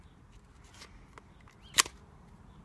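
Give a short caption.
Nerf Rebelle Wild Glam single-shot spring blaster being cocked and fired repeatedly.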